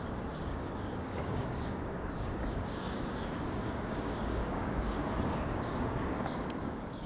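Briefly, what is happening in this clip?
Small birds chirping continuously in many short, quick notes over a steady low background rumble.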